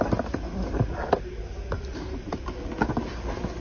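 Indoor shop background: a steady low hum with scattered, irregular light clicks and knocks.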